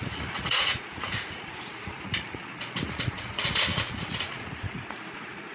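Forks scraping and clinking in plastic bowls of pasta, with rustling and bumps of movement; the two loudest scrapes come about half a second in and about three and a half seconds in.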